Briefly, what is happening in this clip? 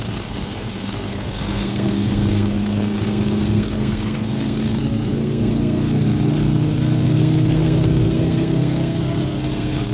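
In-cabin sound of a 2014 VW Golf VII R's turbocharged 2.0-litre four-cylinder driven hard on a wet track, over a steady hiss of heavy rain and tyre spray.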